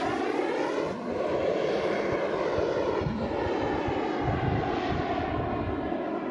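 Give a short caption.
Giant-scale radio-controlled Tornado model jet flying past under turbine power.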